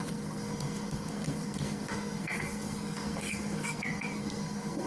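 Wooden rolling pin knocking on a wooden tabletop as it is taken up and laid on the dough, then rolled, with a handful of light knocks and clicks. The sharpest come about two seconds in and near the end, over a faint steady hum.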